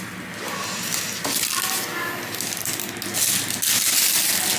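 Crinkling and rustling, as of thin plastic or paper being handled: a few short bursts, then a longer, louder spell about three and a half seconds in.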